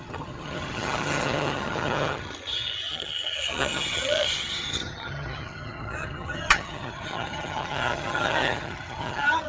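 A tractor's diesel engine runs with a steady low drone. The drone drops out for about two seconds around two and a half seconds in, then resumes. Short voice-like calls sound faintly over it.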